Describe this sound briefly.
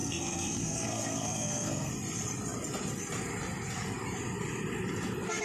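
Road traffic: car, truck and motorbike engines running as the vehicles pass.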